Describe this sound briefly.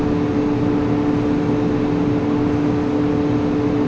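A steady hum of two low tones over a constant hiss, unchanging.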